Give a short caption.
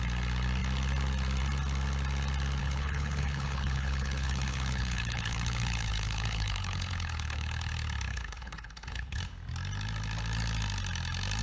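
Vintage Garrett Tree Farmer log skidder's engine running as the machine drives and works.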